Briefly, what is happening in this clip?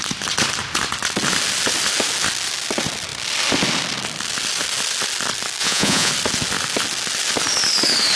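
Fireworks display: dense, continuous crackling and popping of bursting shells and sparks.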